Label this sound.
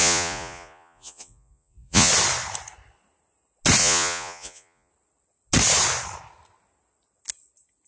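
revolver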